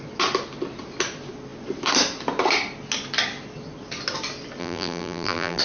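Clicks and clatter of a Canon Zoom DS-8 Super 8 cine camera's side-door latch being released, the door coming off and the film reel being handled: a string of sharp clicks and knocks, the loudest cluster about one and a half to two and a half seconds in.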